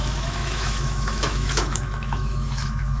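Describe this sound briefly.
A wooden spoon stirring thick, creamy chicken curry gravy in a metal karahi, with a few sharp clicks of the spoon against the pan, over a steady low hum.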